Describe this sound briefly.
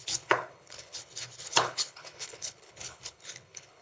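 A kitchen knife pares the rind off a whole pineapple in runs of quick rasping, scraping strokes through the tough skin.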